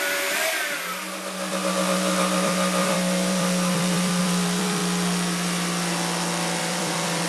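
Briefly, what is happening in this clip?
Corded electric drill in a bench drill stand, running and boring holes in plywood; its whine sags and recovers a few times as the bit bites into the wood.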